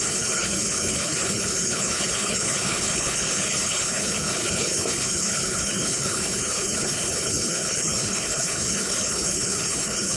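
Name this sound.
noise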